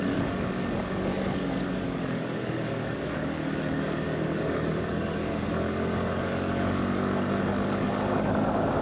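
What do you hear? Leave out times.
Sport motorcycle engine running under way as the bike accelerates along the road, its pitch rising and falling with throttle and gear changes.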